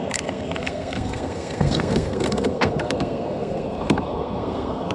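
Steady wind and water noise around a kayak, with a run of small clicks and knocks from a baitcasting rod and reel being worked, the sharpest single click about four seconds in.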